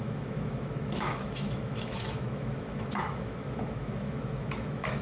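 Kitchen knife knocking and scraping on a wooden cutting board while garlic cloves are peeled, with rustling of the papery skins. Two sharper knocks, about a second in and about three seconds in, stand out over a faint steady hum.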